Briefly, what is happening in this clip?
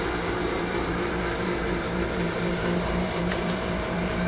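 Steady low mechanical hum from a running motor, with a pulsing low rumble underneath.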